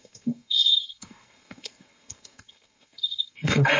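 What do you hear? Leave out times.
Computer keyboard being typed on: light, irregular key clicks.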